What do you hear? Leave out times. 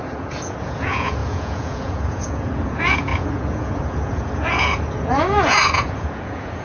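Pet parrots giving short, scattered chirps and squawks, about a dozen spaced irregularly.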